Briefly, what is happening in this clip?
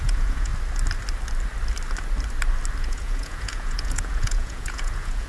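Underwater crackle: a dense scatter of sharp, irregular clicks over a steady low rumble of water.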